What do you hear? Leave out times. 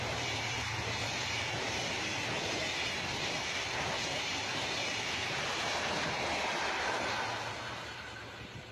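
Spanish-built passenger coaches of an Egyptian train running past at speed, a steady loud rush and rumble of wheels on the rails.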